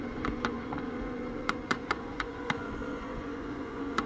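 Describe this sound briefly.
Motorcycle engine running while riding.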